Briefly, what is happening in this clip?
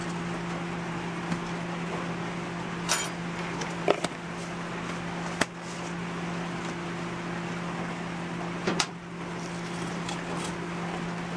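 A steady hiss with a low hum underneath, running unchanged, over which come a handful of sharp knocks and clatters as the metal furnace lid and a brass burner pipe are handled.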